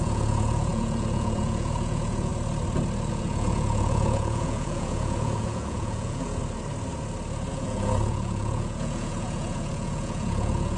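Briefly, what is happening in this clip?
An engine running steadily, its level swelling and easing, with a few brief knocks.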